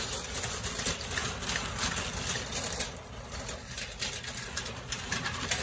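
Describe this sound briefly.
Wire shopping cart rolling across a hard concrete store floor, its wheels and metal basket rattling continuously.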